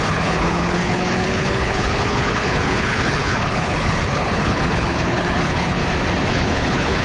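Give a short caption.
Subaru GC8 Impreza rally car's flat-four engine accelerating hard at speed, over steady road and wind noise.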